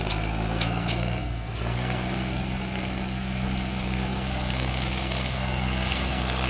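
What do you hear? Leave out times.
John Deere 5310 three-cylinder diesel tractor engine idling steadily.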